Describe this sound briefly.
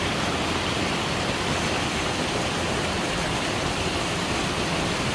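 Shallow mountain stream running over rocks and a small waterfall.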